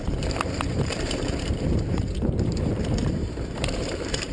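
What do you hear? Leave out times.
Mountain bike riding fast down a dirt trail: a steady rush of wind over the microphone and tyres rolling on dirt and gravel, with frequent small knocks and rattles from the bike over bumps.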